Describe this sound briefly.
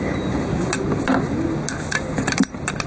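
Scattered small metallic clicks and knocks of a bent screwdriver levering a rubber intake boot back onto a carburettor.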